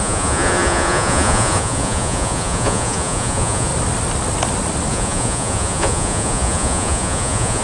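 Steady, high-pitched buzzing of insects, with a few faint ticks.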